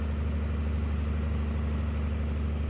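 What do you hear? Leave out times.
Steady low drone of an idling engine.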